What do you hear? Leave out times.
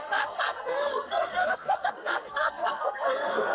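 A crowd of onlookers laughing and calling out together, many voices overlapping.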